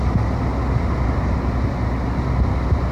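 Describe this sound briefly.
Steady low outdoor rumble with a few faint bumps.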